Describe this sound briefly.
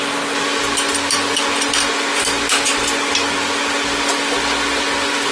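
Dremel rotary tool grinding on a steel brake-iron bracket held in a vise, its motor running at a steady whine under a rough grinding noise with scattered ticks.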